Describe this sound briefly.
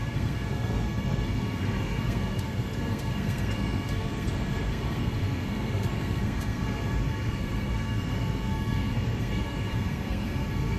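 Steady airliner cabin noise during the descent to land: a constant low rumble of engines and airflow, with a set of steady high engine tones above it.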